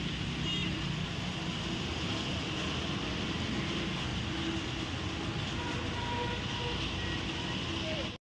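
Street traffic on a flooded road: motorbike and auto-rickshaw engines and tyres swishing through standing water, over a steady hiss. The sound cuts out for a moment near the end.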